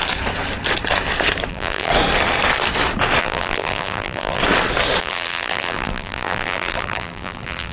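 Plastic mailer bag and bubble wrap crinkling and rustling as a package is opened and unwrapped by hand, with a few sharp crackles.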